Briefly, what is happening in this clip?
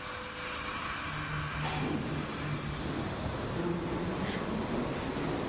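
New York City subway train pulling out of the station: its traction motors whine, rising slowly in pitch as it picks up speed, over a steady rumble of wheels on rail with some wheel squeal.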